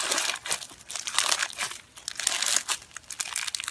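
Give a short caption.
Crunchy bead-filled slime squeezed and pressed in the hand, its beads crackling loudly in surge after surge.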